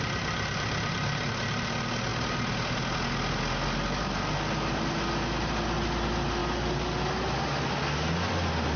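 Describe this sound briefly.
Hino Dutro truck's diesel engine running with its injection pump freshly adjusted.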